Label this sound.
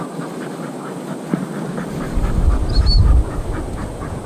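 wind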